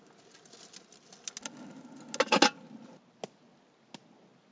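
Dry straw and twig kindling crackling and snapping, with a quick run of loud snaps about halfway through and scattered single cracks after it.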